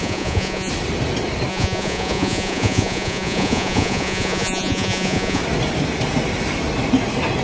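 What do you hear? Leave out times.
Indian Railways goods train of covered box wagons rolling past at close range: a steady rumble of steel wheels on rail, with irregular sharp clanks from the wagons.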